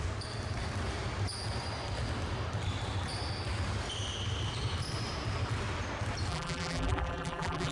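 Several basketballs being dribbled at once on a hardwood gym floor, a dense run of overlapping bounces, with frequent short high sneaker squeaks as players cut and stop.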